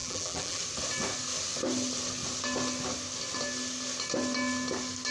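Onions and ginger-garlic paste sizzling in hot oil and ghee in a large aluminium pot while a spatula stirs and scrapes through them. The spatula knocks against the pot several times, and some knocks leave brief ringing tones.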